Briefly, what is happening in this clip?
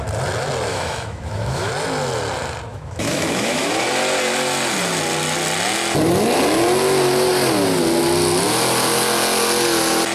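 Square-body Chevrolet mega mud truck's engine revving hard as it rips through a deep mud hole, its pitch swinging up and down again and again as the driver works the throttle.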